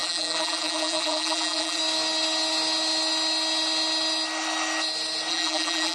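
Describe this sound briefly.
CNC router's HSD electrospindle running at speed.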